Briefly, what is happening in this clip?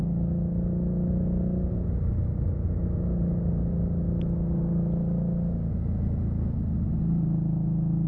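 Motorcycle engine running on the road.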